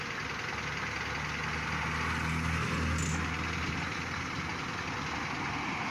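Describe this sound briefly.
Road traffic over a steady engine idle.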